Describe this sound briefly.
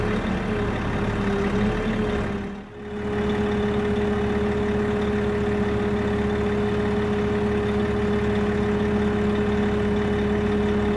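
DJI Phantom 2 quadcopter's motors and propellers humming, the pitch wavering up and down as it holds and shifts position.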